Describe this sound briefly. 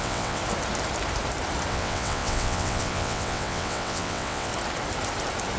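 Steady rain falling: an even, unbroken hiss of many drops.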